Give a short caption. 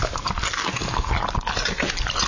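A large dog chewing and licking up a raw meal of meat, cartilage and bone from a stainless steel divided tray: close-up wet smacking, crunching and tongue-on-metal licking, one sharp click after another.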